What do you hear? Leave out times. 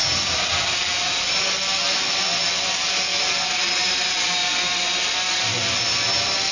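Quran recitation: a man's voice holding one long, slowly wavering note, amplified through a microphone and loudspeakers.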